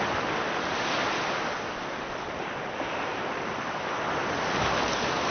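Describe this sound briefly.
Small waves breaking and washing up a shingle beach.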